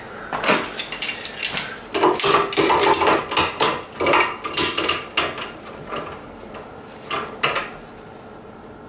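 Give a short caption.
Steel gear puller's jaws and arms clinking and rattling against a Schaublin 22 mill's gear cluster held in a vise, as the puller is fitted to pull off a glued-on gear.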